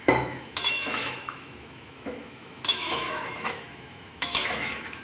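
Metal spatula scraping and stirring moong dal and vegetables in a steel kadai, in several separate strokes.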